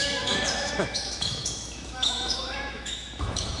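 Basketball game play in a gym: sneakers squeak sharply and often on the court floor, with the ball bouncing, in a hall with an echo.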